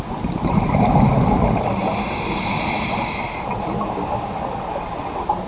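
Muffled underwater sound of scuba breathing: a rumble of exhaled regulator bubbles swelling about half a second in, with a faint hiss of inhaling through the regulator.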